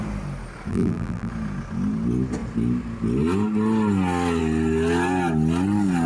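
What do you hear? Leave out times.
Modified off-road jeep's engine revving hard over and over, its pitch swinging up and down as the throttle is worked.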